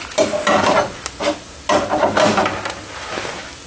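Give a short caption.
Metal parts being handled.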